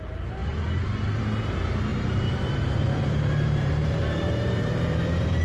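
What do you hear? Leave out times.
DAF DB250 double-decker bus with a Voith automatic gearbox pulling away and accelerating, heard from inside the passenger saloon.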